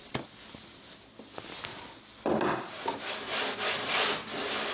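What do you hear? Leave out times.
A cooking utensil knocks against a pot a few sharp times.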